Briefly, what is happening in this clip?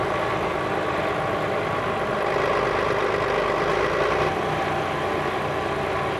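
Volvo B12B bus's DH12E six-cylinder diesel engine idling steadily while the bus stands still.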